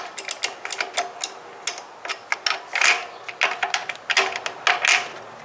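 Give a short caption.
Ratchet wrench clicking in quick runs of strokes as a 22 mm socket unscrews the PCV valve from the valve cover of a Toyota 2AZ-FE four-cylinder engine.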